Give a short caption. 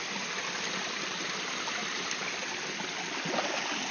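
Shallow stream rushing over rocks.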